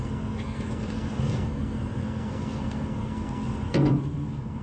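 Truck engine running steadily, with a heavy wooden block set down with a single loud knock on the steel truck tray just before four seconds in.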